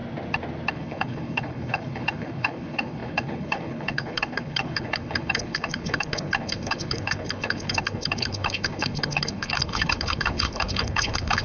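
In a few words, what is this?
clock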